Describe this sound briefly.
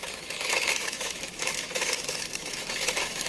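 Dense crackling rustle and wind noise on a handheld phone microphone carried while walking.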